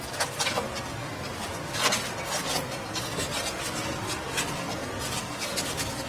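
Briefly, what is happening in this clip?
Dried porcini and other bolete slices, not rehydrated, being stirred and scraped around a frying pan, with irregular dry scratching strokes.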